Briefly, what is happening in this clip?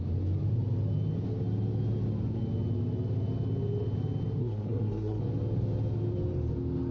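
A New Flyer D40LF diesel transit bus engine idling steadily, heard from inside the cabin.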